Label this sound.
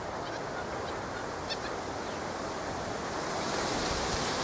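running water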